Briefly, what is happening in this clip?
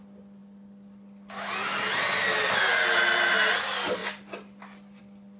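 Cordless drill boring a hole through a wooden slat.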